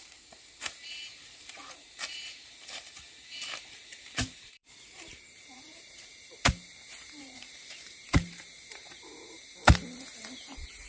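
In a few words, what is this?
chicken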